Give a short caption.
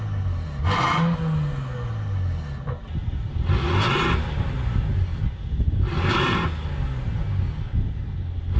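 Mercedes-AMG GLE 63 Coupe's twin-turbo V8 through a decatted Armytrix valve-controlled exhaust, free-revved while parked.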